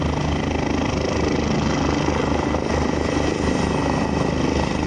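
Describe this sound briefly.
Road and engine noise inside a moving car's cabin.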